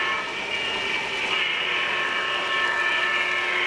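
O-gauge three-rail model trains running on a layout: a steady whirring rolling noise with several steady high whining tones held over it.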